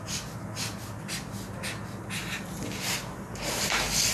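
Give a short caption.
Ballpoint pen drawing on paper: a run of short, scratchy strokes.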